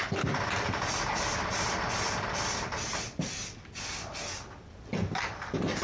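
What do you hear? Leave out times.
Aerosol can of matte black wheel paint spraying.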